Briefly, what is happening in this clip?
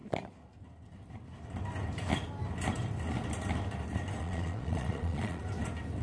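Metal shopping cart being pushed across a store floor, heard from inside the cart.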